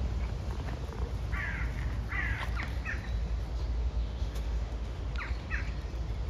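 A crow cawing: about four short, harsh caws in quick succession, then two more a couple of seconds later.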